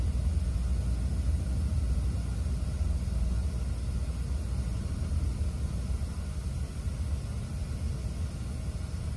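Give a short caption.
Inside the cabin of a Scania OmniExpress coach at highway speed: the air conditioning blows with a loud, steady rush over the low, even drone of the engine and tyres.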